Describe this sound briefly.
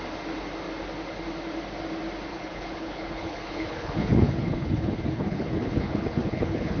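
Steady mechanical hum of the tram car's air conditioning and fans.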